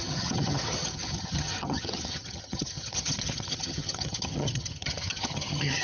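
Volvo Penta marine diesel engine running in a small yacht's engine bay, heard as an uneven knocking clatter, with one sharper knock about one and a half seconds in.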